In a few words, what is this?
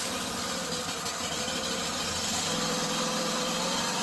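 mower engine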